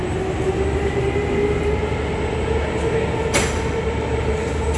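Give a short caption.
SMRT C151-series metro train setting off.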